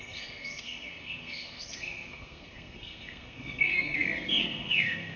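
Small birds chirping in the background: many short, arched high notes overlapping one another, a little louder about four to five seconds in.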